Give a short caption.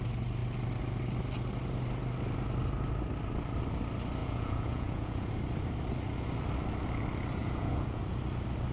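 Quad bike engine running steadily while riding over sand at an even speed, a constant low engine drone under a wide rushing noise.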